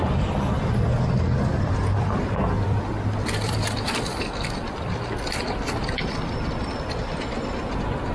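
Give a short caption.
City street traffic: cars driving past with a low rumble that swells and fades.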